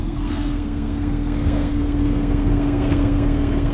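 Ford Bronco Sport Sasquatch SUV driving along a dirt trail, its engine running at a steady pitch over wind and road rumble, growing louder as it approaches. The sound cuts off suddenly just before the end.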